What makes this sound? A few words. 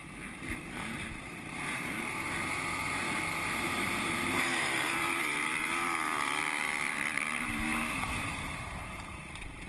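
dirt bike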